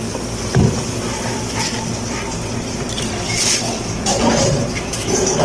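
Rice poured from a plastic container into a pot of boiling water, a pouring, splashing patter from about three and a half seconds in over the bubbling of the boil. A single sharp knock about half a second in.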